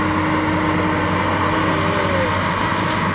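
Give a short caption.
JCB crawler excavator's diesel engine running steadily under digging load.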